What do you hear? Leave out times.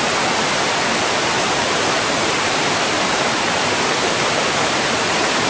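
Steady rush of water from a rocky forest stream and small waterfall.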